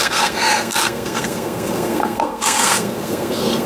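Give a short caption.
A chef's knife dicing a yellow bell pepper on a wooden cutting board: quick runs of knife strikes against the board, broken by short pauses.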